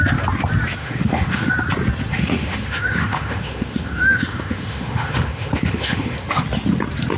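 Scattered, uneven taps and knocks of relay batons striking a volleyball along an asphalt track, with a loud dull thump just after the start. Faint voices come and go in the background.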